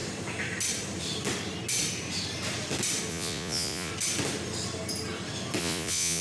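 Loaded barbell with bumper plates clanking as it is lowered and lifted, a sharp metal knock every second or so, with a brief high squeak near the middle.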